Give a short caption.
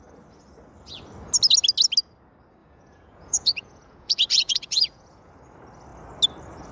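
European goldfinch singing.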